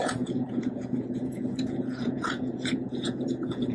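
Damp sphagnum moss being pressed by gloved hands into a small plastic pot: a run of soft crackles and rustles, with a sharper click just after the start and another about two and a half seconds in.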